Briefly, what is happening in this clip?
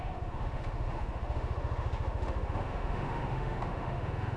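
Motorcycle engine running at low riding speed, heard from the bike itself, its note stepping up and down a few times with the throttle.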